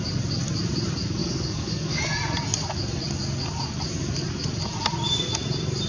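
An insect chirping steadily in a high even pulse, about four pulses a second, over a low outdoor rumble, with a short high call a little over one and a half seconds in and a few thin whistles later.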